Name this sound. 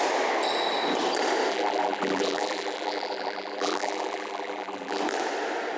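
squash ball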